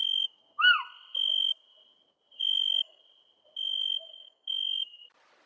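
A bird's high whistled notes: five held notes at one even pitch, each about half a second long, with one louder short call that rises then falls about a second in.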